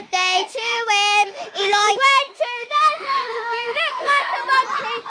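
A child singing in a high voice: a string of short held notes at changing pitches.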